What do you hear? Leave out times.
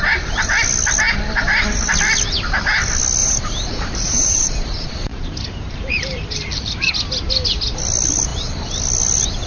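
Birds and insects chirping.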